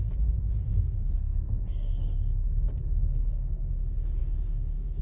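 Car cabin noise while riding in a car: a steady low rumble of engine and tyres, with a brief hiss right at the start.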